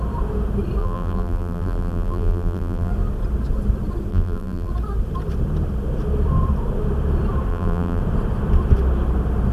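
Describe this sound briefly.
Renault Mégane RS driving at night, heard from inside the cabin: a steady low engine and tyre rumble.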